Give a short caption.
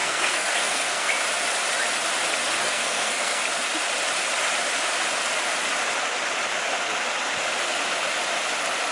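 Steady rushing of running water, like a waterfall or stream, loud and unbroken.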